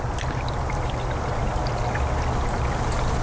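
Pentair CVA-24 pool valve actuator's gear motor churning, slowly turning the diverter valve, over a steady low hum and rushing water in the pool plumbing that grow louder toward the end. The actuator will drive the valve one way only, which the owner puts down to a failed microswitch.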